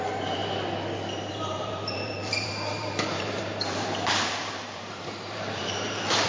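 Badminton rackets striking a shuttlecock during a doubles rally: three sharp cracks, the loudest about four seconds in and another near the end, with short high squeaks of shoes on the court mat between them.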